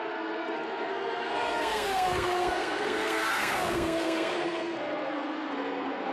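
Historic touring race cars at high revs speeding past, their engines and tyres loudest about two and four seconds in, with the engine pitch falling each time a car goes by.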